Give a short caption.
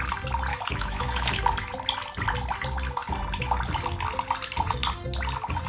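Budgerigar bathing in a sink under a thin running tap: the water trickles steadily while the bird splashes and flutters its wet wings in it.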